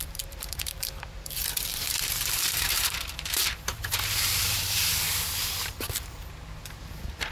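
Clear release liner being peeled off a pre-cut piece of automotive window tint film, crackling and crinkling with static. There is a sharp click about three seconds in, then a steady hiss for a second or two.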